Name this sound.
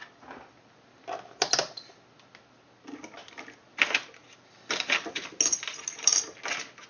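earmuff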